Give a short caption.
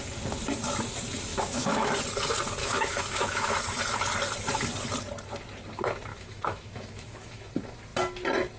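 Food frying in a metal pot, a steady high sizzle, as it is stirred with a spatula.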